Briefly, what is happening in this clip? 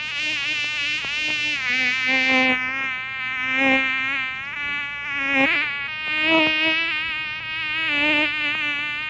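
Mosquito wing whine: a buzzing tone that wavers up and down in pitch, swelling and fading.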